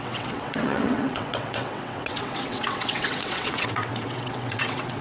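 Metal ladle stirring thick mutton curry in an aluminium pressure cooker, with repeated sharp clinks and scrapes of metal on the pot. Partway through, the curry is poured out of the tipped cooker into a steel bowl.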